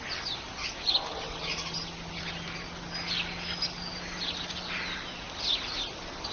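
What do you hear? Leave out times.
Small songbirds chirping: many short, high chirps, scattered and sometimes overlapping.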